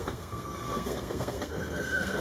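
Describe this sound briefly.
Battery-powered toy train running along plastic track, a steady rolling rattle with rapid wheel clicks over the rail joints. There are a few short horn toots.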